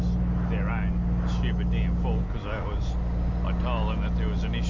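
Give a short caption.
Kenworth truck's diesel engine running under way, heard from inside the cab as a steady low drone.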